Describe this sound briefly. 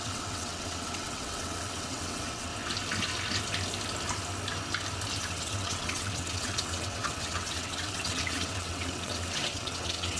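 Tap water pouring from a faucet filter's outlet into a stainless steel sink and splashing off a flashlight held in the stream.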